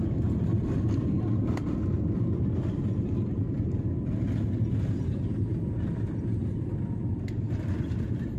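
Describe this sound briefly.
Airliner cabin noise during landing, heard from a window seat: a steady rumble of engines and airflow with a faint whine slowly falling in pitch.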